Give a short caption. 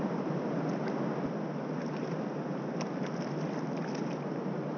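Steady rush of flowing stream water.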